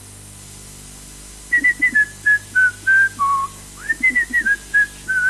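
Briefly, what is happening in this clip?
A woman whistling a short tune of two falling phrases.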